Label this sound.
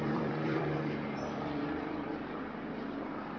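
helicopter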